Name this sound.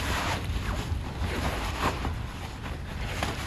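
rustling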